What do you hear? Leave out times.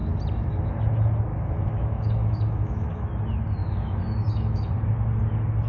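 Small birds chirping in short, scattered calls, some sweeping quickly down in pitch, over a steady low hum.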